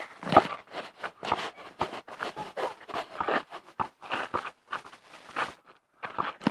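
A quick, irregular string of short rustling and scuffing noises, with a brief pause about five and a half seconds in.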